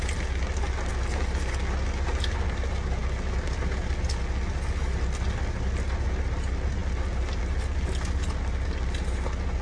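Steady low rumble of a car cabin, with faint scattered clicks and mouth sounds from eating fries.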